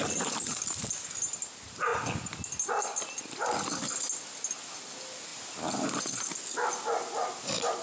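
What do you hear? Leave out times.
Pit bull terrier tugging and shaking a hose on a tie-out chain.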